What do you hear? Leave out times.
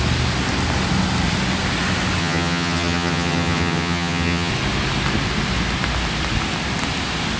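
Steady rain falling on wet paving and puddles, an even hiss throughout.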